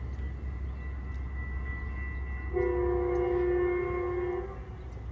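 Metrolink train horn sounding one steady chord for about two seconds, starting just under three seconds in, over a steady low rumble.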